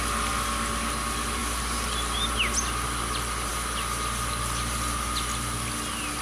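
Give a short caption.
A steady low mechanical hum, like a motor or engine running, continues throughout.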